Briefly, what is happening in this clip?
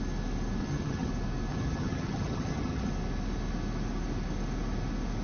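Helicopter in steady cruise heard from inside the cabin: a loud, unbroken low rotor drone with a steady whine over it.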